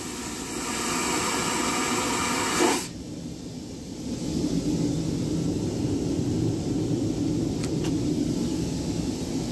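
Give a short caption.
Airliner vacuum toilet finishing its flush.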